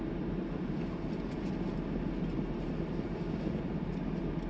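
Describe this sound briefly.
Parked vehicle's engine idling steadily, a low even hum heard from inside the cab.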